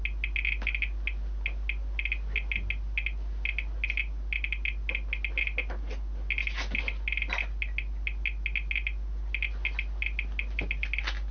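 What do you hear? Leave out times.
Thermo Scientific RadEye G-10 gamma survey meter clicking for its detected counts.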